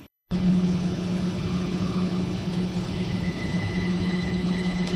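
London Overground Class 378 electric train, a steady electrical hum with thin high whining tones, beginning abruptly about half a second in.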